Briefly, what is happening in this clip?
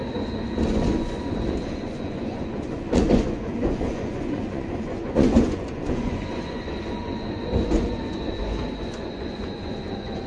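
Inside a BKM 802E electric vehicle under way: a steady high whine from the electric drive, a lower whine that slowly falls in pitch, and several knocks and rattles over the road.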